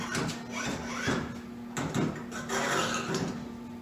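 Long steel feed screw from a Bridgeport milling-machine table being handled and set aside: a series of uneven metal scrapes and rubs with a few knocks. A steady hum runs underneath.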